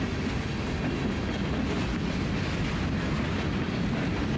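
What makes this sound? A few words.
freight train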